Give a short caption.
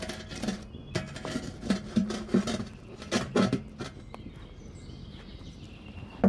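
Wood fire crackling with scattered sharp pops.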